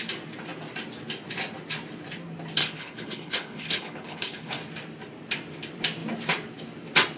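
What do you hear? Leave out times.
Small metal screws and an Allen key clinking and rattling against a steel shelf tray as a hand picks through them, in irregular sharp clicks.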